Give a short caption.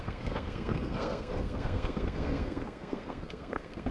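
E-mountain bike riding down a rough trail: tyres and frame rattling and clattering over dirt and rock, with wind buffeting the microphone.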